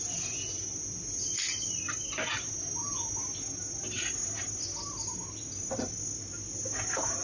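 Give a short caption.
Steady high-pitched cricket trill, with dry sticks snapping and rustling as kindling is broken and fed to a wood fire.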